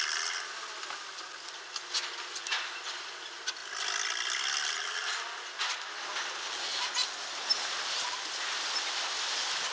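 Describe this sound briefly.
Crane engine running under load and revving up as the crane pulls on a masonry tower, with grinding and grating of the cable against the structure.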